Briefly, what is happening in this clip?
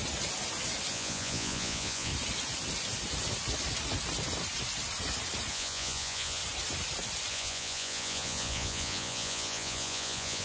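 Heavy rain mixed with hail pouring down in a thunderstorm, a steady dense hiss that does not let up.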